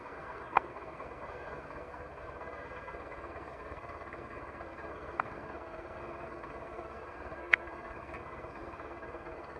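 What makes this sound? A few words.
room tone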